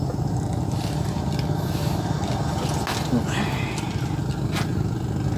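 Steady low motor drone, with a single sharp knock about three seconds in.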